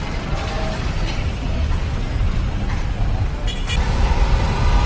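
Steady low rumble of wind buffeting the microphone on a moving bicycle, with tyre and road noise underneath.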